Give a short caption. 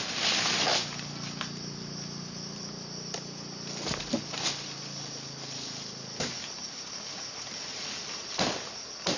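Manual work.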